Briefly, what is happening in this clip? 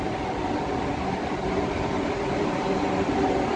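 South Western Railway Class 444 Desiro electric multiple unit moving slowly along the platform, a steady electric motor whine over wheel rumble. It grows steadily louder as the train draws close.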